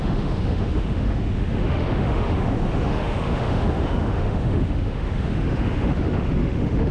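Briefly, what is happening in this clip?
Steady wind rumble and buffeting on the microphone of a camera mounted on a moving 4x4, with the wash of breaking surf alongside.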